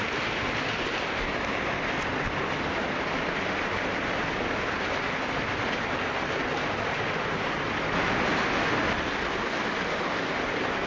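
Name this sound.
waterfall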